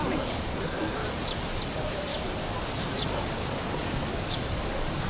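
Outdoor background with a steady low hiss and short bird chirps scattered through it, several over a few seconds.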